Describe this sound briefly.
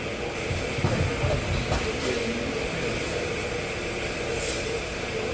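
Large gym's room tone: a steady hum under faint, indistinct voices of people talking in the background.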